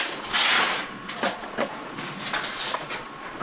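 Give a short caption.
Steady hiss of an old camcorder's recording.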